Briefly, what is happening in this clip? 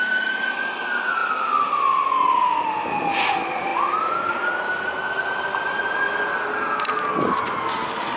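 Siren of a 2021 Pierce Impel fire engine wailing: the pitch jumps up, holds.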